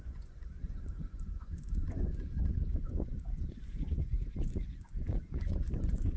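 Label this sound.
wind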